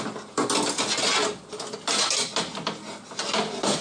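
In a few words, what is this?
car door glass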